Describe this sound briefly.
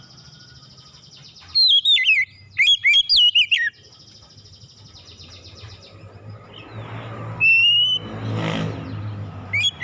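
Oriental magpie-robin singing loud in about six short phrases of sharp whistled notes, most sliding down in pitch.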